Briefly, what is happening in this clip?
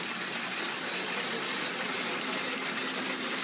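A corrugated-box one-side gluing machine running steadily: a dense mechanical clatter over a steady hum as flat cardboard blanks feed through its belts.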